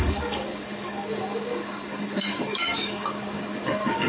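Metal training chopsticks clinking against a ceramic plate while picking up noodles: two sharp clinks about two and a half seconds in, with a few fainter taps and a soft low thump at the start.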